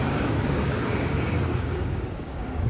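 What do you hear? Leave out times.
Road traffic and a streetcar coming along street-running tracks: tyre and wheel noise with a slowly falling electric whine as the tram slows.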